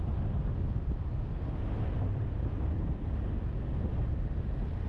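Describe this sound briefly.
Wind rushing over the microphone of a moving scooter, with road and engine noise beneath.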